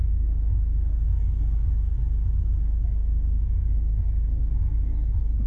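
Steady low rumble of a car driving along a road: engine and tyre noise, with no sudden events.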